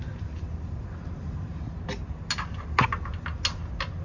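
Several sharp metallic clicks in the second half, from a socket extension, bolt and metal bracket knocking together as the exhaust bracket is fitted, over a steady low hum.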